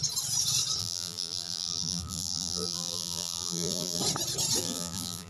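A colony of roosting bats chittering: a dense, continuous mass of tiny high-pitched squeaks from many animals at once.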